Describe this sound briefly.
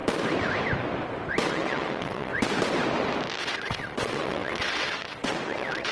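Fireworks display of aerial shells bursting overhead.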